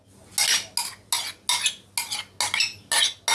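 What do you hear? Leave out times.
A spoon tapping and scraping against small bowls as chopped vegetables are emptied into a glass mixing bowl.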